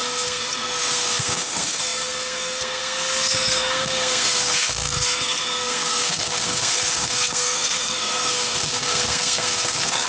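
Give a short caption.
Vacuum cleaner running with a steady, slightly wavering whine, sucking up a pile of dust and grit through a narrow wand, with grit crackling and rattling irregularly as it is drawn up the tube.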